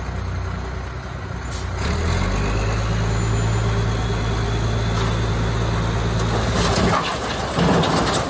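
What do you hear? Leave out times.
International 10-ton dump truck's diesel engine running while the hydraulic hoist raises the loaded dump bed.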